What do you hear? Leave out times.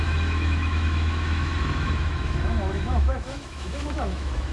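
Boat's outboard motor running steadily at low speed, with a whine of steady tones over a strong low rumble.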